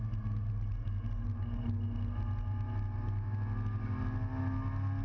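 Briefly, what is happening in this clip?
Race car engine at racing speed, heard from inside the open cockpit.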